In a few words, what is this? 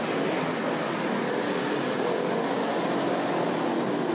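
road traffic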